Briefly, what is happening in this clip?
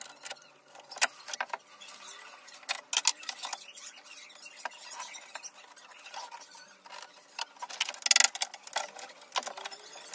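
Irregular sharp clicks and light knocks, scattered and uneven.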